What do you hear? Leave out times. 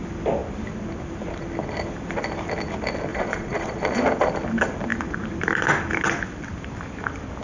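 Cat crunching dry kibble from a glass bowl: irregular crunches and clicks, coming in bunches.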